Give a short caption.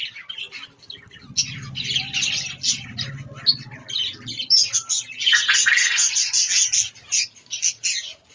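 A flock of zebra finches calling over one another: a dense, unbroken stream of short, high calls.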